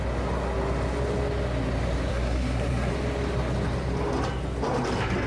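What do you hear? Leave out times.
Kobelco SK200 hydraulic excavator working: its diesel engine runs steadily under load while the bucket digs and scrapes through soil.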